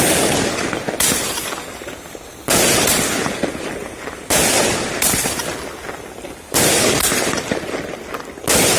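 Six-shot firework cake of the heavy 'big banger' kind, which also throws out coloured smoke as it shoots, firing shot after shot about every two seconds: five loud booms. Each boom is followed about half a second later by a sharper crack, and each dies away over a second or so.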